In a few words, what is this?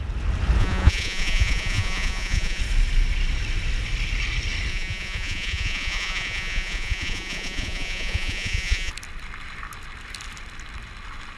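icebreaker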